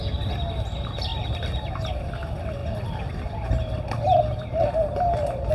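Doves cooing in a slow, wavering series that grows louder over the last two seconds, with scattered small bird chirps and a thin, steady high tone for the first two seconds.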